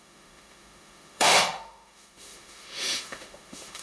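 A single shot from an Umarex HDP50 CO2 pistol about one and a half seconds in, merged with a metallic clang as the steel ball strikes and dents a tin can, ringing briefly.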